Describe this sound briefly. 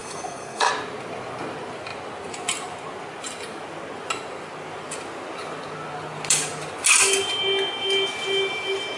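Light clicks and clinks of small aluminium beer-can pieces and hand tools being handled.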